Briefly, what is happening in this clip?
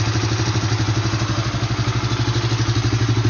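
Honda Big Red 250 ATC's air-cooled four-stroke single-cylinder engine idling steadily on a cold start with a little choke.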